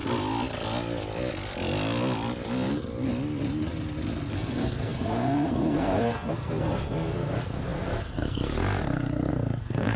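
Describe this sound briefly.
Enduro dirt bike engines revving up and down, their pitch rising and falling as riders work the throttle through a rocky section.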